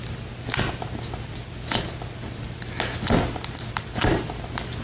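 Thick slime in a small plastic tub being pressed and poked by fingers: scattered short sticky clicks and pops, about one a second.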